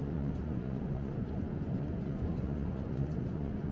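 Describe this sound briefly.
Steady, loud low rumble of airliner cabin noise in flight, from the engines and airflow, unchanging throughout.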